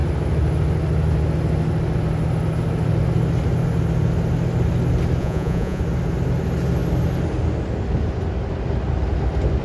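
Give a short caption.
Steady engine and road noise heard inside a vehicle's cab cruising at highway speed.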